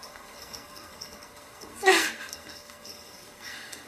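A cat gives a single short meow about halfway through, falling in pitch, over a quiet room background.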